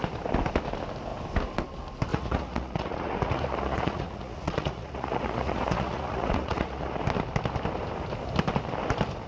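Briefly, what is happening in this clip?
Nagaoka aerial firework shells bursting in quick succession, many sharp bangs overlapping.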